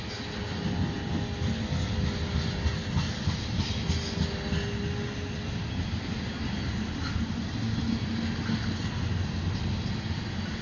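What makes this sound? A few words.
freight train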